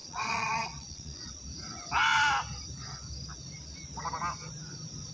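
Egrets calling with harsh squawks: three calls, the loudest in the middle and a shorter stuttering one near the end.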